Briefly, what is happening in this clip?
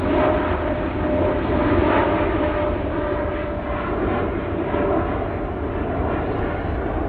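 Boeing 747-8 freighter's four GEnx turbofans at take-off climb power as the jet climbs away: a loud, steady jet rumble with whining tones that slowly drop in pitch as it recedes.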